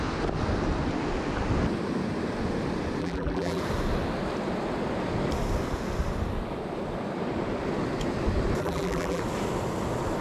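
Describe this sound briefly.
River water rushing over rocky rapids, a steady noisy rush, with wind buffeting the microphone.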